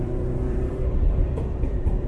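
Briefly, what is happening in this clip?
Lada 2104's swapped-in BMW M44 inline-four running.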